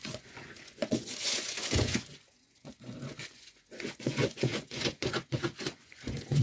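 Scissors snipping and tearing through the plastic film wrapped around a cardboard parcel, the plastic crinkling as it is cut and pulled, with a pause of about a second near the middle.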